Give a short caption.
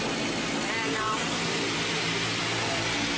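Automatic tunnel car wash's wash cycle heard from inside the car: water spray and washing equipment beating on the body and soaped-up windows in a loud, steady rush over a low machine hum.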